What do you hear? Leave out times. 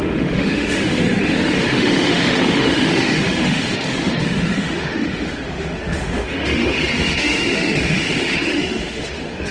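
Freight train of tank wagons passing close at speed: wheels rumbling and clattering over the rail joints, the noise swelling and easing as the wagons go by. A high wheel squeal comes and goes over the rumble.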